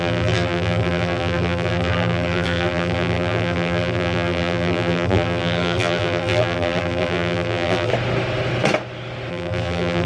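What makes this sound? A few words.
electrical hum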